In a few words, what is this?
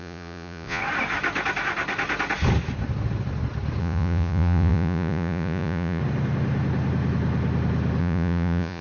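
engine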